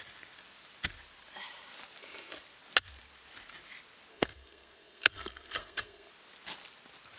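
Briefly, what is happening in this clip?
Small axe splitting short lengths of dry firewood.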